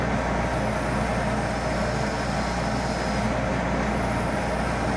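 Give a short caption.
Metal lathe running steadily while its tool cuts a metal conveyor shaft, a constant machine drone with cutting noise.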